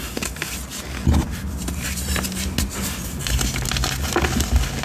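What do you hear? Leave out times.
Blocks of Alphafit gym chalk crunched and crumbled between the fingers into loose powder: an irregular stream of dry crackles with sharper snaps as pieces break off.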